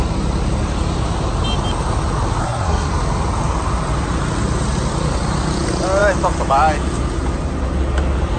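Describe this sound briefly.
Steady road-traffic noise from motorbikes and cars passing on a country road, a constant low rumble.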